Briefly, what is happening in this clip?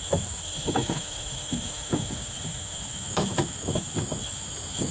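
A steady, high-pitched chorus of insects, several tones droning at once. Over it come irregular hollow knocks and clunks of green bamboo poles being set down and shifted onto a stack of poles, bunched in a few spells.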